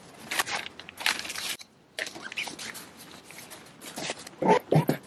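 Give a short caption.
Fabric and packing bags rustling and crinkling as things are lifted out of an open hard-shell suitcase.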